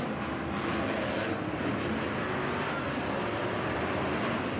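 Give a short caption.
Several monster trucks' supercharged V8 engines running and revving, their pitch rising and falling with the throttle as the engines overlap.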